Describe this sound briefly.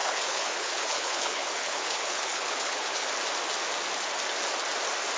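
Heavy rain pouring down onto a lake and lawn: a dense, steady hiss of falling rain with many individual drop hits in it.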